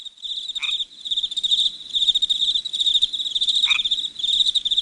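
Crickets trilling faintly and steadily in a fast pulsing buzz, with three short chirps that slide downward in pitch.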